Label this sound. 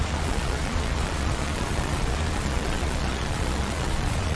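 rain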